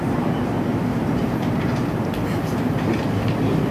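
Steady background room noise, heaviest in the low range, with no clear pitch or rhythm.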